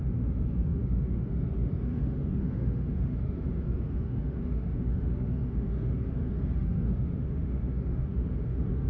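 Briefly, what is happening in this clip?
Steady low road rumble inside a moving car's cabin: tyre and engine noise while driving at a steady speed.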